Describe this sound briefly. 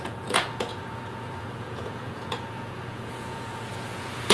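Large plastic toy bricks clicking and knocking together as they are pulled apart and handled: a handful of sharp clicks.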